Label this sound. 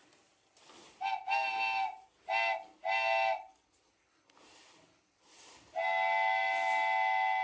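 horn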